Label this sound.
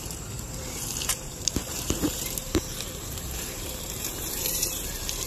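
garden hose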